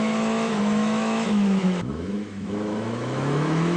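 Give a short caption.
Suzuki Grand Vitara's engine revving hard as it churns through deep mud with its wheels spinning.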